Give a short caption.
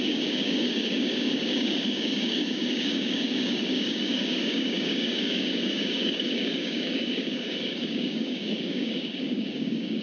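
Freight train of loaded crude oil tank cars rolling past, a steady loud rumble and rail noise of steel wheels on the track.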